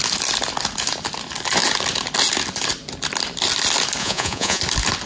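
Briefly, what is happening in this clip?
Plastic cello wrapper of a trading-card pack being torn open and crinkled by hand.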